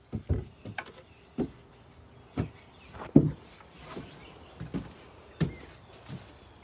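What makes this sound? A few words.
wooden boards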